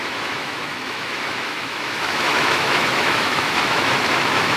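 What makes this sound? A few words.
storm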